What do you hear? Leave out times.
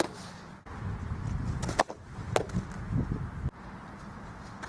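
Softballs smacking into a catcher's mitt.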